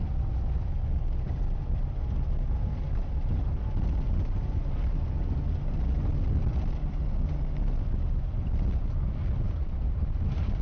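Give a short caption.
Cabin sound of a 1984 Daihatsu Hijet 1000 driving along: its small three-cylinder engine running under road and wind noise, a steady low rumble.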